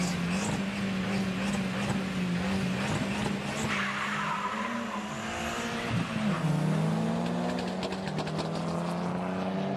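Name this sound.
race car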